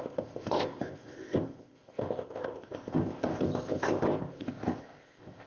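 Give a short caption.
Irregular knocks, clicks and scraping of hard plastic as the steering rod is pushed through the body of a BIG Bobby-Car Next ride-on toy and worked into its axle, with a few sharper knocks as the plastic body is handled and set down.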